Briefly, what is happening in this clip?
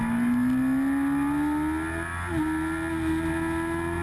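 Onboard sound of a racing sportbike's engine at high revs. Its pitch sags and climbs as the bike slows and accelerates.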